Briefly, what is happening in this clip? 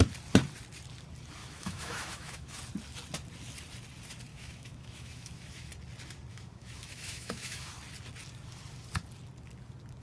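Hands packing and shaping wet snow: soft crunches, squishes and scrapes come and go.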